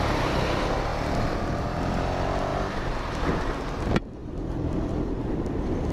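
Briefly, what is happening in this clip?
A motorcycle running through traffic, heard from the rider's camera with heavy wind rumble on the microphone.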